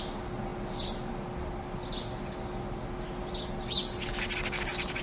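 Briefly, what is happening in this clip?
Small songbirds at a hanging bird feeder.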